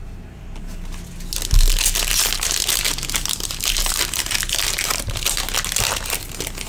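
Hands tearing open and crinkling the foil wrapper of a Panini basketball card pack: a dense run of crackling that starts about two seconds in and lasts until near the end.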